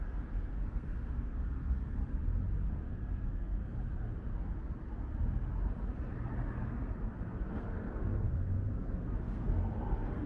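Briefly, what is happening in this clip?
Street traffic ambience: a steady wash of passing cars.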